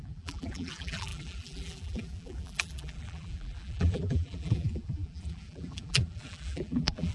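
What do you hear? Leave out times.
Fishing kayak on the water: a steady low rumble of water against the hull, with scattered clicks and knocks from the boat and its gear.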